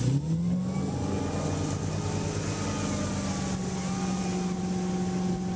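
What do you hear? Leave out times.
Motorboat engine opened up to pull a water skier out of the water.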